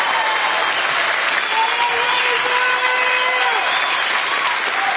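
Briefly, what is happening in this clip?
Audience applauding.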